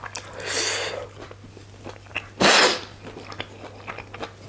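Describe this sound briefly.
Close-miked chewing and biting of crispy fried onion pakoda (onion bhaji) fritters: crunchy bites and wet mouth sounds coming in irregular bursts.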